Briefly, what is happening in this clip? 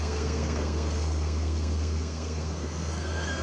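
Isuzu Giga FVZ heavy truck's diesel engine passing close by under load, hauling an excavator on its self-loader bed.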